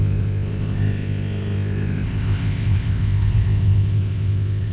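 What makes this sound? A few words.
motorcycle engine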